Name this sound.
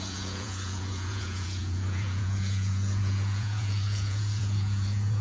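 engine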